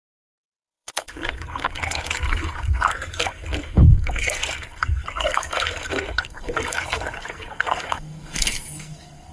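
Kayak paddle strokes dipping and splashing in the water after about a second of silence, with one heavy low thump about four seconds in. The paddling stops about eight seconds in and it goes quieter.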